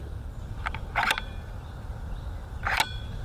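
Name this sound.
rifle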